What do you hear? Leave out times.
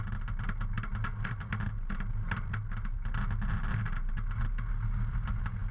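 Luscombe light aircraft's piston engine and propeller running steadily at low power while the plane rolls on a grass airfield.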